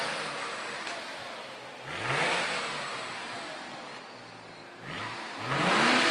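A 2001 Audi S4's 2.7-litre twin-turbo V6 is blipped three times and falls back toward idle after each one, with a loud exhaust rush on every rev. The engine is burning off a Sea Foam treatment.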